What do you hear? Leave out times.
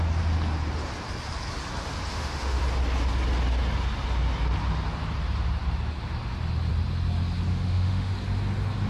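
Steady low engine rumble.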